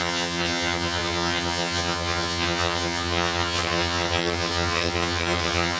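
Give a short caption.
Steady rain falling on a surface, a dense patter of individual drops ticking.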